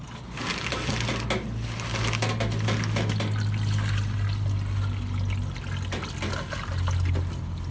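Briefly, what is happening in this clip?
Used chicken-frying oil pouring in a steady stream from a plastic jug into a plastic funnel.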